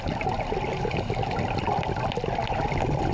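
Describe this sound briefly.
Underwater sound heard through a camera housing: scuba regulator breathing.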